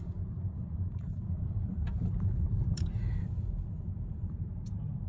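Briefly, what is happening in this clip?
Steady low road and engine rumble heard inside a Chevrolet car's cabin while it drives along a highway.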